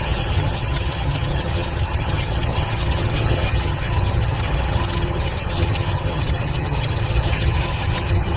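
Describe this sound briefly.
Stick (shielded metal arc) welding arc of a 1/8-inch 7018 electrode, Lincoln Excalibur, run at about 126 amps, burning steadily without a break.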